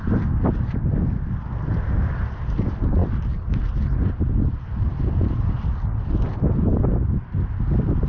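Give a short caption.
Wind buffeting the camera microphone with an uneven low rumble that rises and falls.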